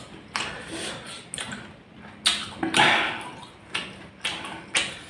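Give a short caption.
Close-miked chewing of spicy rolled egg and whole bird's eye chilies: irregular wet crunches and mouth clicks.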